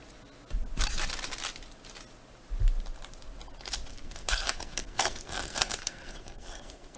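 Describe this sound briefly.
A 2021 Panini Select baseball card pack's wrapper being torn open and crinkled by gloved hands, in short bursts of tearing and crackling.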